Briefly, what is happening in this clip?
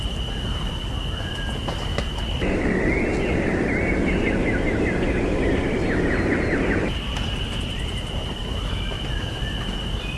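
Wild nature ambience.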